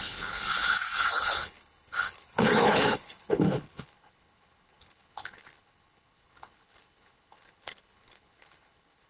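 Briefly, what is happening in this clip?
Sticky homemade slime being mixed and squished by hand in a plastic tub.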